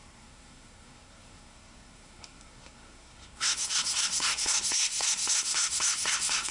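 Rubber hand air blower squeezed rapidly to blow dust off a camera lens element: a fast run of short hissing puffs, about six or seven a second, starting about three and a half seconds in.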